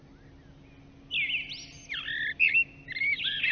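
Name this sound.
songbird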